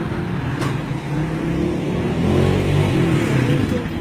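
Freightliner FLD 120 semi truck's diesel engine running steadily.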